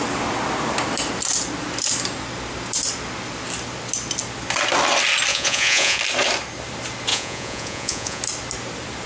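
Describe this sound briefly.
Small metal tools and hardware clinking and clattering in scattered bursts.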